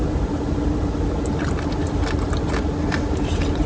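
A person chewing a mouthful of acai bowl with granola, faint small crunching clicks from about one and a half seconds in, over a steady low hum inside a car.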